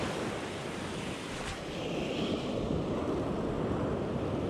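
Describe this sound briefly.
Ocean surf washing around the shallows: a steady rush of broken waves that swells and eases, with wind buffeting the microphone.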